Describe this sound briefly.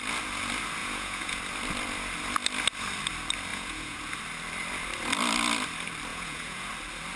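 Off-road motorcycle engine revving up and down as the bike is ridden along a trail, with a steady rush of wind and riding noise over the microphone.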